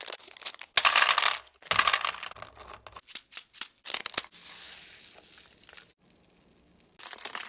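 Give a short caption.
Candy packaging handled up close: plastic wrappers crinkling and tearing open, and candies pouring and clattering into a plastic serving tray, in separate bursts with short pauses and sharp clicks between them.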